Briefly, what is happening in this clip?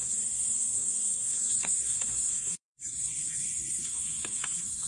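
Water sloshing and light knocks from a small boat moving on a lake, with a steady high insect chirring behind.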